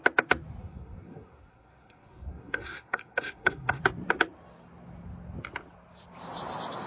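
Knife chopping on a cutting board in two runs of quick strokes: a fast burst of about five, then about eight more, a few a second. A steady hiss builds near the end.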